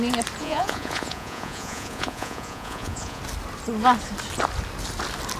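Footsteps on dry, stony dirt and grass: irregular light scuffs and clicks as someone walks.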